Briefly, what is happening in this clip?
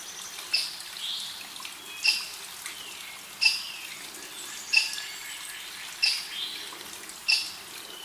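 Songbirds singing.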